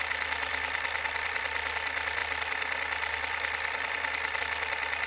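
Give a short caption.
Moto Guzzi Griso 8V's air-cooled 90° V-twin idling steadily, with the intake-air-temperature circuit in its stock "Normal" setting.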